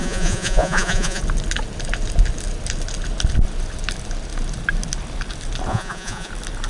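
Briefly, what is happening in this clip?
Underwater sound picked up by a speargun-mounted camera: water sloshing and rumbling against the housing with irregular knocks as the spearfisher moves near the surface, fading to a quiet hiss with faint scattered clicks as he dives down along the reef.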